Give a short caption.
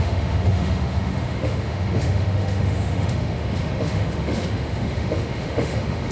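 Class 66 diesel-electric freight locomotive, with its two-stroke V12 engine, hauling a long train of hopper wagons past.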